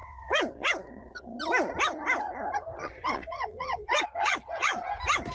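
Puppy barking in a rapid string of short, high-pitched yaps.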